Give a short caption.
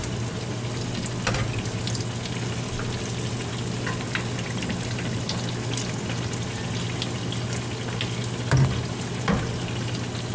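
Balls of batter deep-frying in hot oil in a frying pan, a steady sizzle, with a slotted spatula knocking and scraping against the pan half a dozen times as it bastes and turns them.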